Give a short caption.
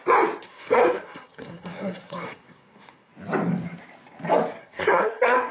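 Dog barking repeatedly in play, in quick runs of short barks.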